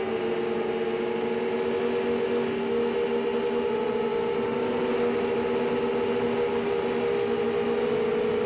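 QAV250 quadcopter's Lumenier 2000kv brushless motors spinning Gemfan 5x3 props in steady flight: a loud multi-tone whine whose pitches waver slightly with throttle, over a constant hiss.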